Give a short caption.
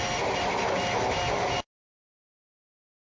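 Monoprice Select Plus 3D printer printing: the motors whine in shifting pitches as the print head moves back and forth, over the steady hiss of its cooling fans.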